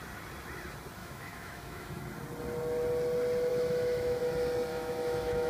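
Radio-controlled Mustang model airplane's motor and propeller giving a steady whine. It comes in and grows louder about two and a half seconds in as the plane nears.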